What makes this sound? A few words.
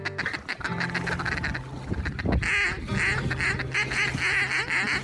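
duck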